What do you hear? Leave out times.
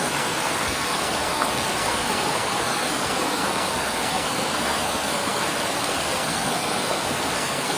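Whitewater of the Urach waterfall's stream rushing over rocks in a steady, unbroken roar of running water.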